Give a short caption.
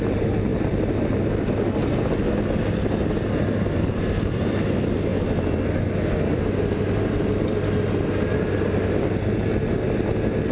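Snowmobile engine running steadily at speed, heard from on board the sled, its pitch wavering only slightly over a steady rushing hiss.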